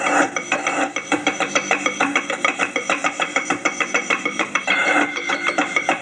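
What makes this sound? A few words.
clicking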